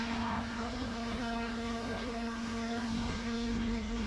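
Construction-site machinery running steadily: a constant engine hum over a low rumble.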